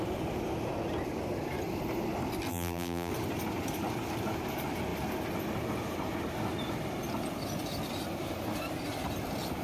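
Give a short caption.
Komatsu PC300LC hydraulic excavator working: its diesel engine and hydraulics run steadily with a held whine, and metal clanks and rattles come from the machine as it swings and digs.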